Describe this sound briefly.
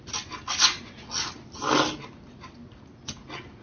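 Jjamppong noodles being slurped up from the bowl in several short, hissing sucks.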